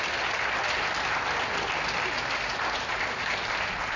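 Crowd applauding: a dense, steady patter of many hands clapping.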